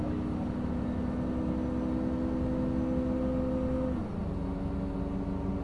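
City bus engine and drivetrain running steadily while the bus drives, heard from inside the cabin; its steady hum drops in pitch about three and a half seconds in.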